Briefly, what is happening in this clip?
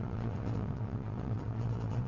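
Leyland Atlantean AN68 double-decker bus under way, heard from inside the bus: its rear-mounted diesel engine drones steadily with road noise.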